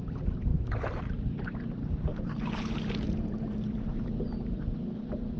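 Wind buffeting the microphone over lake water on an open boat deck, a steady low rumble with a faint steady hum, broken by two brief hissy bursts about half a second in and around two and a half seconds in.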